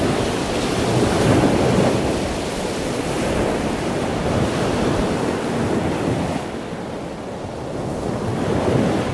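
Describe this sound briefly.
Loud ocean surf.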